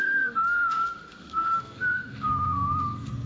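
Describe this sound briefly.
A person whistling a slow tune, phrase after phrase with short pauses, the notes stepping up and down with a slight wobble.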